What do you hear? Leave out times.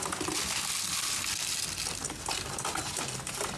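Irregular rustling with small clicks and knocks of someone rummaging through belongings, searching for something.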